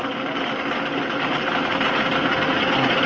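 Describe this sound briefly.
Large Gorton vertical manual milling machine running, its spindle turning a drill bit that is hand-fed into the steel adapter plate. A steady mechanical running noise that grows gradually louder.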